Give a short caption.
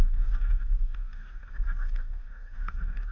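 Downhill mountain bike descending a rough dirt trail, heard from a camera on the rider: a loud, uneven rumble of wind and tyres over the ground with a hiss above it, and several sharp knocks from the bike as it hits bumps.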